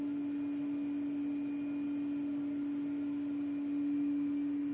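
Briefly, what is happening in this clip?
Electric gear motors driving the stirrers of steam-jacketed mawa kettles, running with a steady hum and a faint high whine while the milk is stirred.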